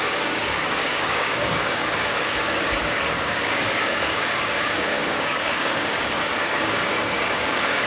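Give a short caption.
Hand-held hair dryer running steadily while blow-drying hair, a continuous even rush of air.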